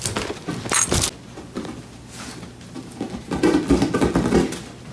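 A capuchin monkey scrambling on a large inflatable ball: patter and soft thumps of hands and feet with rubbing on the vinyl. A sharp noise about a second in is the loudest, and a cluster of knocks and scuffles follows in the middle.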